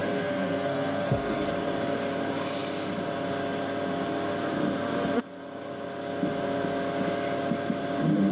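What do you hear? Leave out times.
Vacuum running steadily with a high motor whine as it sucks bees out of a wall cavity.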